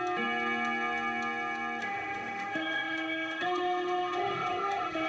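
Steady ticking of a clock, with a slow sequence of sustained bell-like notes sounding over it.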